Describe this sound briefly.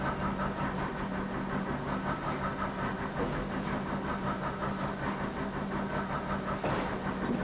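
A slow-moving train heard from the front cab: its engine running with a steady hum, with a few clicks from the wheels on the track.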